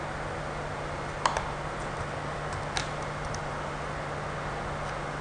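Sharp clicks from a computer's keys or mouse over a faint steady hum: one click about a second in, another a second and a half later, and a quick run of several near the end.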